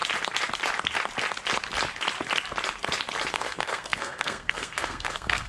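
An audience applauding: many hands clapping at once in a dense, irregular patter.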